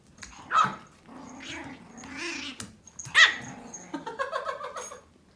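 Pomeranian dogs at play: two sharp, high yips, about half a second in and just under three and a half seconds in, with softer low growly vocalising between them.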